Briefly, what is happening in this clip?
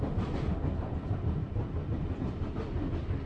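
Steady rumble and clickety-clack of wheels on rails heard from inside a V set intercity electric train carriage in motion.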